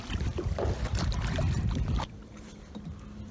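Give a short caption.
Tandem kayak being paddled on a river.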